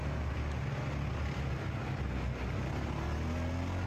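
A motor vehicle's engine running steadily, with a dense, constant noise and a strong low hum.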